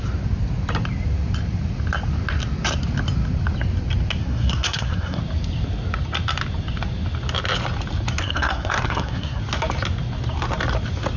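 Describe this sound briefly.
Hands handling small engine parts: scattered clicks and light rattles of plastic and metal as the air-filter housing is fitted onto the carburetor of a Honda pressure-washer engine.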